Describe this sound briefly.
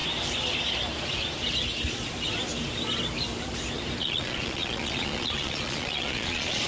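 A flock of budgerigars chattering: a dense, unbroken twitter of short, high chirps.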